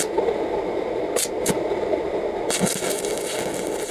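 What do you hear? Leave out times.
Stick (MMA) arc welding a steel strip onto an axe head. A few short crackling bursts come first.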